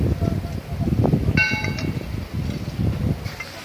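A short metallic bell ding about one and a half seconds in, a cluster of high ringing tones that stops abruptly, over a low background murmur.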